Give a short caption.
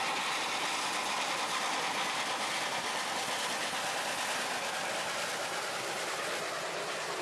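Pannier tank steam locomotives working a passenger train up the Lickey Incline, the continuous noise of the train passing.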